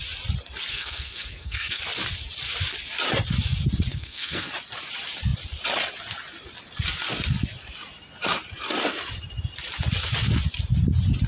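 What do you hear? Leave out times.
Long-handled garden tool scraping and scooping wood ash in a metal wheelbarrow, with irregular scrapes and knocks throughout.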